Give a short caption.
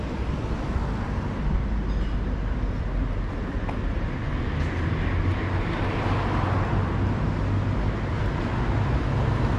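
City street traffic.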